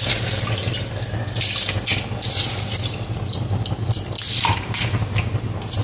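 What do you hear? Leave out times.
Pot of water at a rolling boil with rice just added, bubbling and popping in irregular little splashes.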